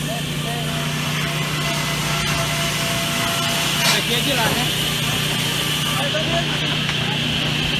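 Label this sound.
circular saw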